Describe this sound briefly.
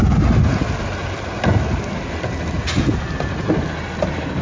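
Rear-loader garbage truck's diesel engine idling steadily.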